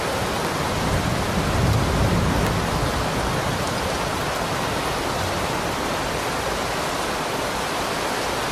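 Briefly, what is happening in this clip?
Heavy rain falling in a steady hiss.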